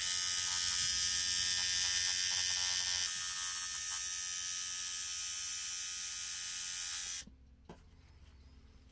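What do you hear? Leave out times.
Coil tattoo machine buzzing steadily as it drives the needle into the skin of a forearm.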